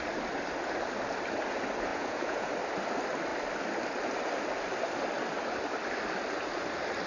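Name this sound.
stream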